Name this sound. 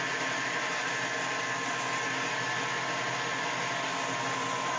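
belt sander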